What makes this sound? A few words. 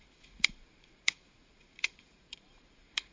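airsoft pistol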